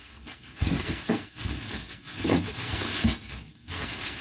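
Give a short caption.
Unpacking a table saw from its box: irregular knocks, clacks and rustling as packaging and parts are handled and set down.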